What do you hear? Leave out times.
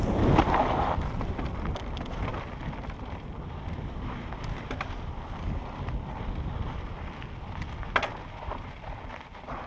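Wind rushing over the camera microphone and tyres rolling on a dry dirt trail as a mountain bike descends at speed, with scattered sharp clicks and knocks of the bike rattling over bumps.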